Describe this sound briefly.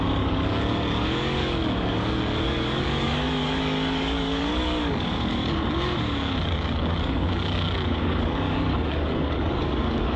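410 sprint car's 410-cubic-inch V8 at racing speed on a dirt oval, heard from inside the cockpit. The engine note climbs and falls over and over as the driver goes on and off the throttle through the laps, over a steady rush of noise.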